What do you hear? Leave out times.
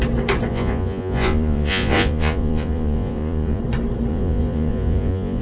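Toothbrush scrubbing tomato ketchup over green corrosion on metal fishing-rod fittings, the acid loosening the corrosion: a run of short, irregular scratchy brush strokes, with a faint steady hum underneath.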